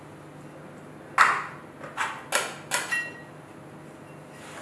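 Metal spatula knocking and scraping against a glass baking dish while pressing down a kunafa layer: five sharp clinks in under two seconds, the first loudest, the last leaving a brief ring.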